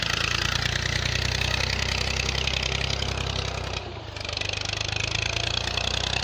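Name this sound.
tractor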